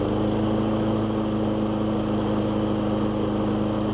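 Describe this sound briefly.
Kawasaki engine of a Toro commercial walk-behind mower running steadily at speed.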